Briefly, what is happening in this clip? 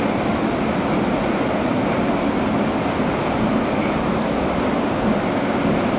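Metro train running through a tunnel, heard from inside the carriage.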